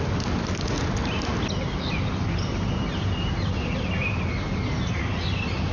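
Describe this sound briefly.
Outdoor street ambience: many short bird chirps over a steady low background rumble.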